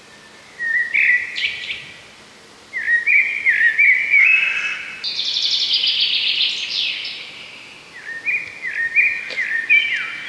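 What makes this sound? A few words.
bird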